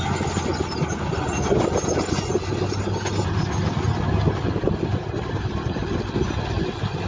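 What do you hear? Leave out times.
Heavy diesel dump truck engines running steadily.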